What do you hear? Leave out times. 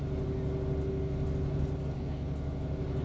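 Bus engine and drivetrain heard from inside the passenger saloon as the bus drives along: a steady low drone with a humming tone.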